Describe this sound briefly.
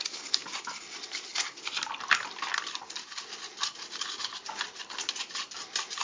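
Toothbrush scrubbing wet grey plastic parts of a Dyson V6 vacuum cleaner in soapy water: quick, irregular scratchy brush strokes with small clicks.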